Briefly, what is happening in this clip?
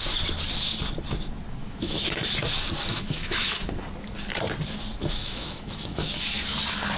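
Paper and cardboard parts of a vinyl LP package (sleeve, inner sleeve and printed insert) sliding and rustling in the hands in several short bursts, with light clicks and taps between.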